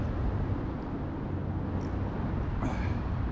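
Steady rush of flowing stream water, loud and heavy in the low end, with one short, sharper sound about two and a half seconds in.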